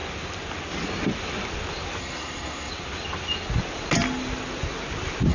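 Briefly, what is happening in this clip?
A large knife slicing raw pork belly on a wooden board, its blade knocking on the wood now and then.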